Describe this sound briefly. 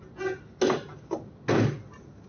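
Scattered knocks, clicks and clatters of metal treadmill frame parts being handled and fitted together by hand.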